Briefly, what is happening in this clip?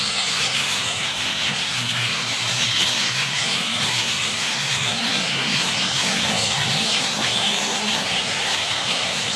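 A large flock of birds calling all at once in the treetops: a noisy, steady mass of overlapping high calls.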